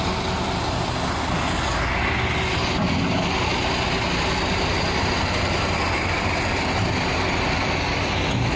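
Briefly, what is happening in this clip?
Heavy diesel engine running steadily, with a few dull knocks.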